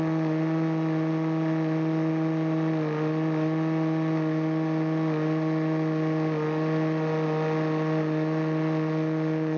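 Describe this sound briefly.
Radio-controlled model airplane's engine and propeller running steadily in flight, close to the microphone. It holds an even pitch with a few brief slight dips.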